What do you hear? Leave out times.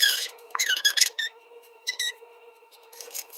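Plastic photocard sleeves squeaking and rustling as cards are handled and slid into binder pockets.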